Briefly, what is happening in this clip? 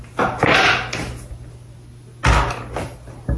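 Bare feet stepping onto a bathroom scale on a tiled floor: a handful of soft thuds and taps.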